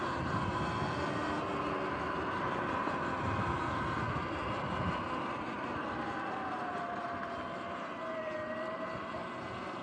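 Sur-Ron X electric dirt bike's motor and drive whining steadily under a rushing noise from riding along a paved path. About halfway through, the whine slowly drops in pitch and the sound eases a little as the bike slows.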